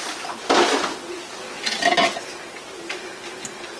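Wooden spoon knocking against a stainless steel saucepan of thin sauce while stirring: two faint knocks, about a second and a half apart.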